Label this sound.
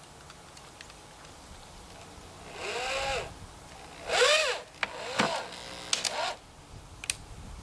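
electric drill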